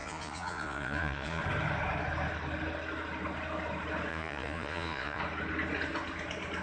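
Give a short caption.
Diesel engine of a Kato tracked hydraulic excavator running steadily while the machine digs and scoops soil.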